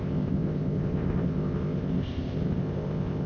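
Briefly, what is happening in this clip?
Continuous traffic on a city road: motor scooters and cars passing one after another, their engines and tyres blending into a steady din.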